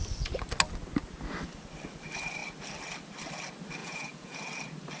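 Spinning reel being cranked to retrieve a lure: a soft whirr that pulses about twice a second with each turn of the handle, after a few sharp clicks in the first second.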